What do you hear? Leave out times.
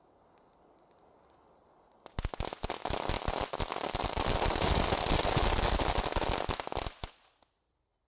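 A faint steady hiss.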